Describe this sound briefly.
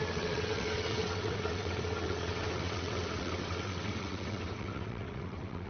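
Fire engine's pump and engine running steadily with a constant low hum, pumping water into a hose at about 3 bar.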